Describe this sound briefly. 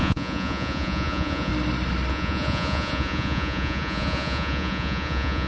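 Kubota combine harvester's diesel engine running steadily with a low, even hum.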